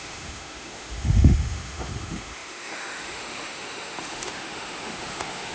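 Waterfall running full, a steady rush of water, with a brief low rumble about a second in.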